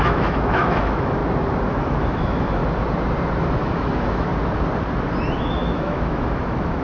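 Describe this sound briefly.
Boeing 777-300ER's twin GE90 turbofans on climb-out: a steady, distant jet roar that grows gradually louder as the airliner comes overhead. A few short bird chirps sound over it.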